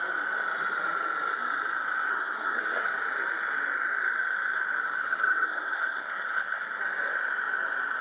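Steady high-pitched whine of a running model train, over faint hall chatter.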